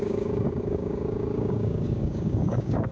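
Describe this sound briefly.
Motorcycle engine running on the move, its pitch slowly rising and falling with the throttle.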